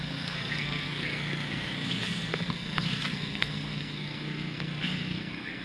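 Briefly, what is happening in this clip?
Scattered sharp crackles of dry leaves and twigs as young monkeys move on vines over leaf litter, over a steady low hum and a faint high hiss.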